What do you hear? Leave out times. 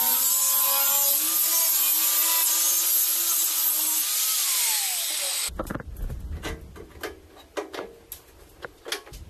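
Handheld electric power tool cutting through a boat's wooden deck, its motor pitch wavering up and down as it loads and frees.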